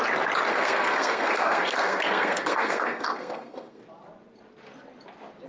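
Audience applauding, the clapping dying away about three seconds in.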